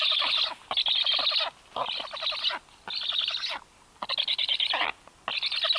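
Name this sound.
stork chick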